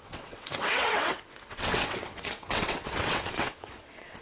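Zipper of a makeup bag being pulled open in about four short zipping strokes.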